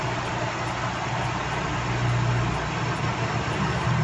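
Toyota 2E four-cylinder engine idling steadily with the hood open, with a steady rushing noise behind it.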